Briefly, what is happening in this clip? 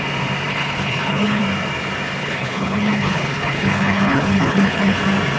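Filament 3D printer mid-print: its stepper motors sing in short, changing tones as the print head moves, over a steady mechanical hum.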